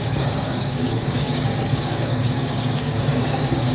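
Bathroom sink faucet running steadily, its stream of water splashing into the basin with an even hiss.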